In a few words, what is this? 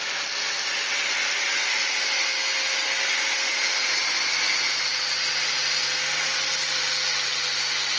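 angle grinder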